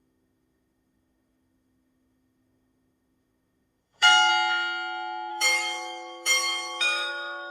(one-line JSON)
{"title": "Pl. des Héros, Arras, France - Carillon - Beffroi - Arras", "date": "2020-06-17 10:00:00", "description": "Arras (Pas-de-Calais)\nCarillon du beffroi d'Arras - Ritournelles automatisées\nl'heure - le quart-d'heure - la demi-heure - les trois-quart-d'heure", "latitude": "50.29", "longitude": "2.78", "altitude": "77", "timezone": "Europe/Paris"}